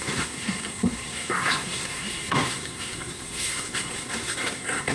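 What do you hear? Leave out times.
Hands and a scrub brush working foam over the plastic body and roll cage of a Can-Am Maverick Sport side-by-side, making irregular scuffs and knocks.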